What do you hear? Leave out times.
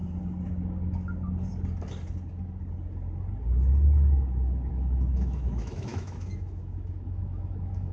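Scania K310UD double-decker bus's five-cylinder diesel engine running on the move, its low note stepping up and down several times as the bus pulls and eases off.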